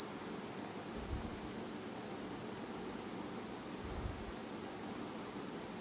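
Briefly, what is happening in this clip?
A cricket trilling: a high, quickly pulsing, even chirr that goes on unchanged.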